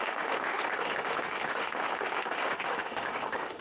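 Audience applauding, a dense patter of many hands clapping that thins out and stops near the end.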